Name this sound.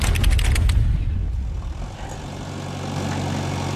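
backhoe loader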